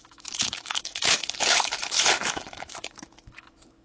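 The wrapper of an O-Pee-Chee Platinum hockey card pack is torn open and crinkled: a burst of crackling about two seconds long that dies away to a few light ticks.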